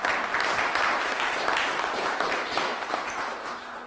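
Audience applauding, a dense patter of many hands clapping that starts loud and dies away near the end.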